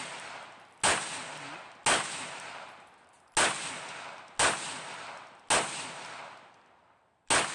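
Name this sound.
pistol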